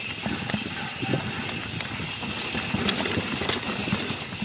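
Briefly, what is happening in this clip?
Mountain bike riding over a rough, loose trail: steady rolling noise from the tyres with irregular rattles and knocks from the bike over the bumps.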